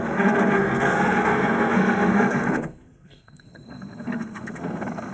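RC crawler's RC4WD 20T brushed electric motor and geared drivetrain whirring steadily under throttle; it cuts off suddenly about three seconds in as the throttle is released, then comes back quieter near the end.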